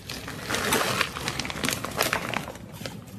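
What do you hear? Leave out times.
A plastic bag of shredded cheese crinkling as it is handled and shaken out over a bowl.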